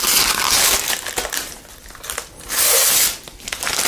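Clear plastic bag crinkling as a hard drive dock is pulled out of it, in two main bouts of rustling, about half a second in and again around three seconds in.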